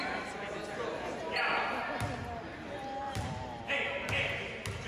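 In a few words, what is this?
basketball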